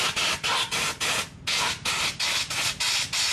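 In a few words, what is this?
air blow gun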